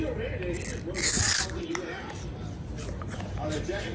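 Low background voices, with one brief hissing, crackling burst a little over a second in, the loudest sound here.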